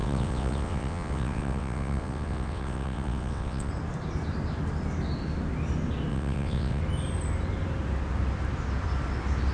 long grass rustling in the wind, birds, sound of cars and motorcycles from the nearby road
the city, the country & me: may 8, 2011
Germany, 8 May 2011, 10:35